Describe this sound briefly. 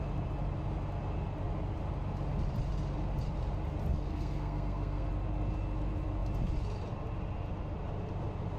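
Mercedes-Benz Conecto G articulated bus under way, heard from the passenger cabin: a steady engine and drivetrain hum mixed with road noise and light interior rattles.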